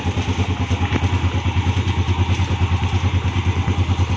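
Yamaha motor scooter's single-cylinder engine idling steadily, with an even, fast putter.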